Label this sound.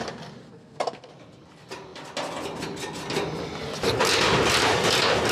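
rotary hammer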